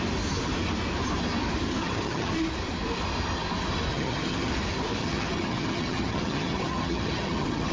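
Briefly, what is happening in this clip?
Freight train of tank cars rolling steadily past at close range, a continuous rumble and clatter of steel wheels on the rails.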